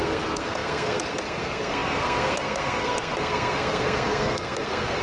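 HO-scale model passenger train rolling past on its track, with irregular light clicks over a steady background noise.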